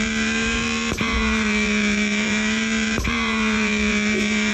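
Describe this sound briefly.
Electric suction pump of a Revomadic smart cupping cup running with a steady hum.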